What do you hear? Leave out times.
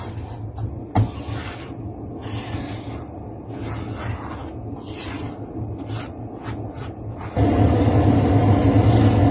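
Silicone spatula scraping and stirring dry semolina in a pan, a gritty rasp with each stroke, as the semolina toasts without fat.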